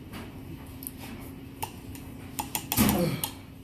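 Wet eating sounds from a person slurping and chewing spicy fire noodles: scattered small clicks and smacks. About three seconds in comes a loud vocal cry that falls in pitch, a reaction to the heat.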